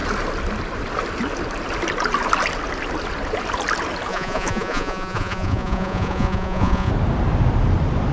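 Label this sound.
stream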